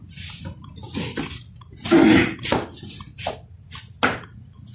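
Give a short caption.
Irregular rustling and light knocks of a person moving about and handling things in a small room.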